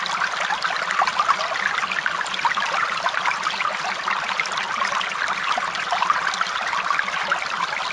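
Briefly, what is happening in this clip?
Running water trickling steadily, a constant babble of small splashes.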